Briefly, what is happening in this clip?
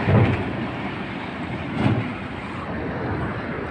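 Road traffic passing close by: a steady rumble.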